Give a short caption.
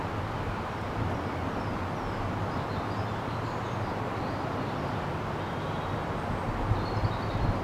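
Small birds chirping repeatedly over a steady low rumble from a distant approaching diesel locomotive.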